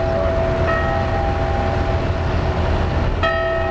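The W.P. Snyder Jr. steamboat's bell rung slowly, struck about a second in and again near the end, each strike ringing on with a long steady hum. It is a farewell signal to the people on shore, rung in place of the whistle, with a low rumble underneath.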